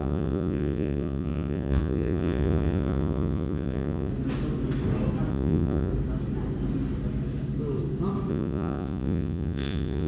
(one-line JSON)
{"title": "lisbon, av. da liberdade - bar, closing time", "date": "2010-07-01 23:50:00", "latitude": "38.72", "longitude": "-9.14", "altitude": "34", "timezone": "Europe/Lisbon"}